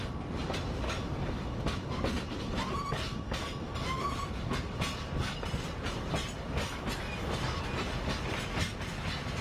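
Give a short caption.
Tourist train running slowly into a station, heard from on board one of its covered wagons: a steady rattle and clatter of wheels and carriages on the track, with many sharp clicks.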